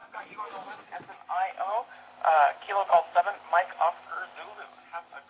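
A voice coming over a handheld amateur-radio transceiver's speaker. It sounds thin and narrow-band, like radio speech, with a faint steady hum underneath and the talking louder from about one and a half seconds in.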